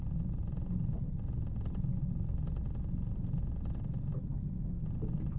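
Mercury outboard motor idling with a steady low rumble.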